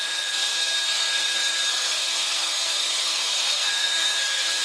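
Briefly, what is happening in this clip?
Variable-speed electric drill spinning a stainless steel Cyklone paddle mixer in a tin of separated paint.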